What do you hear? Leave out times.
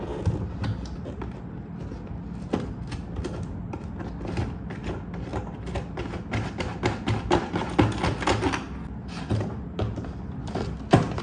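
Cardboard packaging being handled and pulled apart: rustling and scraping with many small irregular clicks and taps.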